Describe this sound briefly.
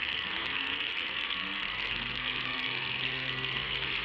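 A MAN water ladder fire engine's diesel engine running steadily.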